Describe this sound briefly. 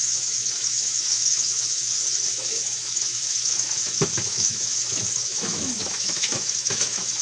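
Breaded green tomato slices frying in hot oil on the stove: a steady high sizzle that grows gradually fainter.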